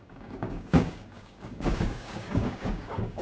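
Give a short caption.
Cardboard box being handled and lifted: scattered knocks, taps and scraping of cardboard.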